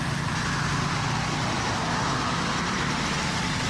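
Steady rumble of road traffic, with vehicle engines running and no distinct events.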